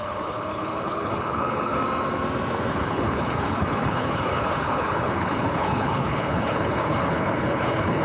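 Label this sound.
electric dirt bike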